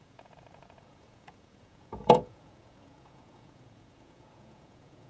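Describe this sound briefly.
Small clicks and scrapes of a screwdriver and multimeter probes being worked at an ATV's throttle position sensor, with the engine off.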